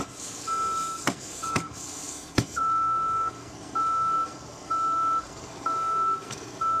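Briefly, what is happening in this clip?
A vehicle's reversing alarm beeping steadily at an even pace. Sharp snaps of pneumatic roofing nailers come over it, several in quick succession early on and again later.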